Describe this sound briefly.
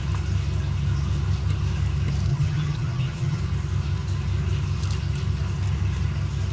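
A steady low machine hum, even in level throughout, with a few faint light ticks and rustles over it.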